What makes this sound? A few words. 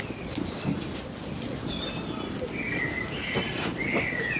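bird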